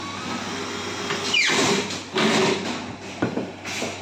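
A wooden board slid and scraped across a laminated shelf top, twice, the first scrape falling in pitch, with a light knock a little after three seconds in.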